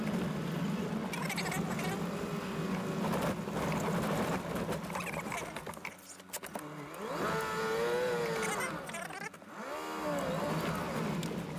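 Toyota Land Cruiser driving along a rough gravel track, heard from inside the cabin: a steady engine drone under tyre and rattle noise. In the middle the low drone drops away for a few seconds while a wavering pitched tone rises and falls.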